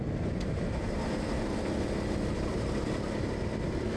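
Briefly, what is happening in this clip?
Go-kart engine heard from on board, running under throttle with its pitch rising and falling repeatedly as it accelerates and eases off around the track.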